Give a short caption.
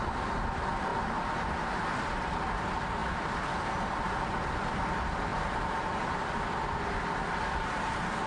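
Road noise of a car driving at speed: a steady rush of tyres and wind.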